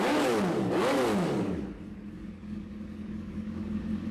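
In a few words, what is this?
motorcycle engine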